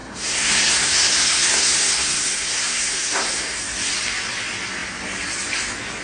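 Water poured into a hot pan of oil, bacon and onion hits with a sudden loud sizzle and hiss of steam. The hiss slowly dies away, with a few sharp crackles near the end.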